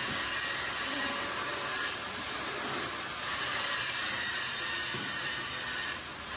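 Harsh, steady rasping of a tool cutting or abrading metal on a tractor front-axle part, with a few short breaks about two, three and six seconds in.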